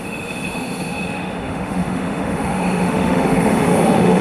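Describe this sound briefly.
Electric locomotive hauling a passenger train past at close range.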